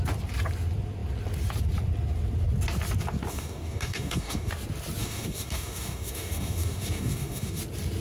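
A paper crepe wrapper and cardboard sleeve crinkling and rustling in plastic-gloved hands as a crepe is wrapped and slid into its sleeve, in short scattered crackles over a steady low rumble.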